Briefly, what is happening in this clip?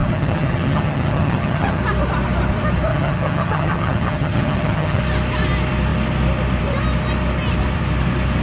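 Steady, even hum of an electric air blower running to keep an inflatable jousting arena inflated.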